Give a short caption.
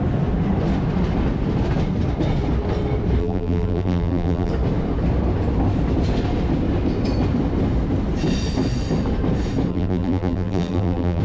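Chennai MRTS suburban electric train running along the track: a steady loud rumble with wheels clacking over the rails, and several brief high-pitched squeals or hisses now and then.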